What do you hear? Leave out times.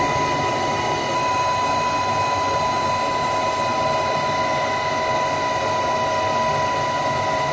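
Steady in-flight noise inside a UH-60 Black Hawk helicopter: a constant rush with several steady whining tones.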